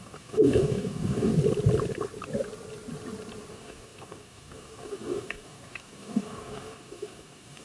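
Muffled underwater sound recorded with the camera below the surface: a burst of low rumbling and knocking starts about half a second in and lasts a second or two, followed by scattered faint clicks, over a faint steady hum.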